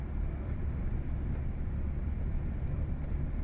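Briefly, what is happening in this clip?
Steady, deep rumble of road and engine noise inside a vehicle travelling at highway speed.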